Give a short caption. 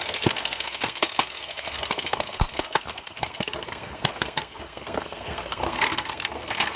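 Plastic toy packaging crinkling, with plastic action figures clicking and clattering as they are handled: a dense, irregular crackle.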